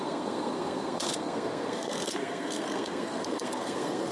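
Mamiya RZ67 Pro II medium-format camera being fired and handled: a pair of sharp mechanical clicks about a second in, then a few more scattered clicks, over a steady background hiss.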